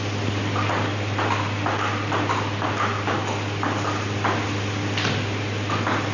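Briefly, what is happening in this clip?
Table tennis practice: celluloid-type plastic balls struck with paddles and bouncing on the table, a quick, fairly even series of sharp clicks, over a steady low hum.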